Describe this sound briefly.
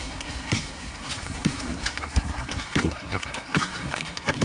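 Sneakers running and stepping on asphalt.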